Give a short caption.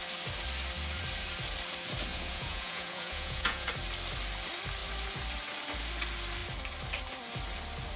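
Bacon and mushrooms sizzling steadily in a frying pan over low heat, stirred with long chopsticks.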